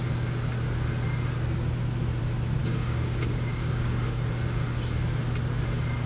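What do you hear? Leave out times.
Steady low motor hum from a battery-powered automatic laser cat toy running on the carpet.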